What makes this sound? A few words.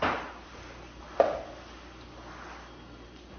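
kitchenware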